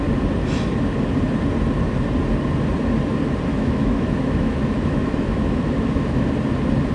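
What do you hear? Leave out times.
Freightliner cab HVAC blower motor running steadily, air rushing through the ducts, as the HVAC control cycles it through its reset self-test.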